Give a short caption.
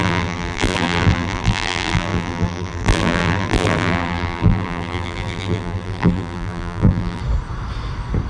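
Aerial fireworks shells bursting.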